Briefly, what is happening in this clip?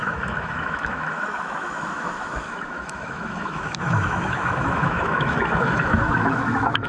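Scuba diver's regulator breathing heard underwater.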